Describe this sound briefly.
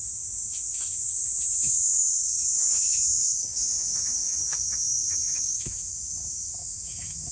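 A cat eating from a dish: many small, irregular chewing clicks over a steady high-pitched hiss.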